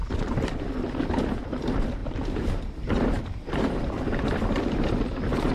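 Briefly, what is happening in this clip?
Mountain bike riding fast down a rocky trail: a steady rush of wind over the microphone, tyre roar, and frequent knocks and rattles as the bike hits rocks.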